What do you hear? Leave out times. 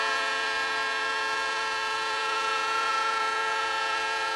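Diesel locomotive's multi-chime air horn blowing for a grade crossing.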